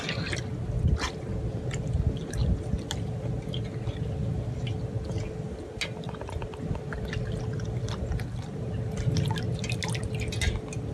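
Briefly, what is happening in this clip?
Dog blowing bubbles into a stainless steel bowl of water with its nose: water bubbling and splashing in uneven spells, with drips and small clicks, over a faint steady hum.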